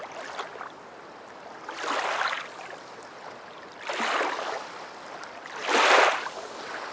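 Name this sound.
water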